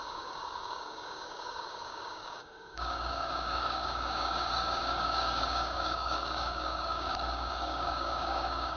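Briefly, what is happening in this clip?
Electric scroll saw running and cutting small pieces of wood.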